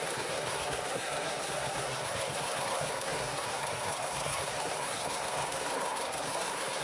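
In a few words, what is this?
tractor engine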